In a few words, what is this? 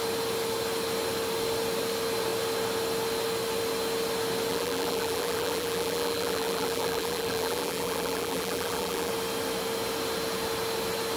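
vacuum cleaner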